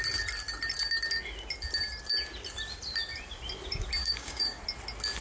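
A small metal bell on a goat's collar jingling in irregular clinks as the goat moves and shakes its head.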